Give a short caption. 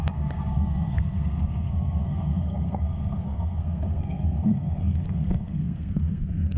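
Spa hydromassage jets churning pool water in a steady rush.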